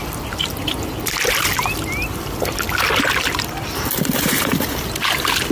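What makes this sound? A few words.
water splashing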